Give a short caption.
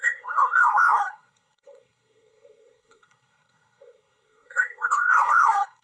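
Caged black-naped oriole singing.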